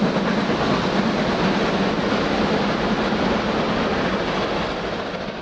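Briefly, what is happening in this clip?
Steam locomotive hauling a special train past at speed: steady running noise of the engine working.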